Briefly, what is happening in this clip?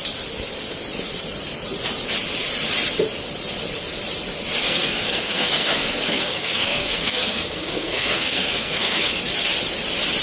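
Steady high-pitched hiss with a fine, even pulsing to it, and scattered light clicks and knocks.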